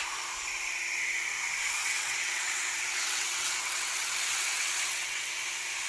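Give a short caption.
Water spraying from a garden hose onto leafy shrubs.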